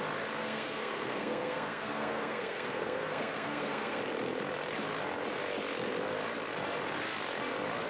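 Motorcycles circling at speed inside a steel-mesh globe of death, their engines running together in a steady, dense drone.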